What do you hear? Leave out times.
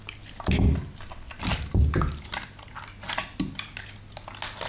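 Wet slime squished and pressed by hand: dense, irregular wet clicks, crackles and drips.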